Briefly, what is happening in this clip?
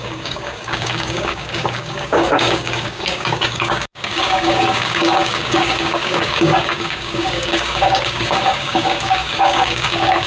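Eggs sizzling in butter and oil in a nonstick wok, with a spatula scraping and knocking against the pan now and then as it breaks up and stirs them.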